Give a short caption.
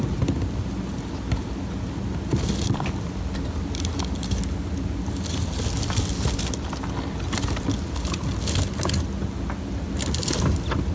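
Chinchillas moving, nibbling and grooming in their cage: scattered light clicks, scratches and short rustles at irregular intervals.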